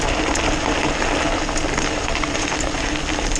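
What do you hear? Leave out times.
Electric BMX bike riding over a loose gravel trail: tyres crunching on stones, with scattered ticks and rattles over a steady low hum.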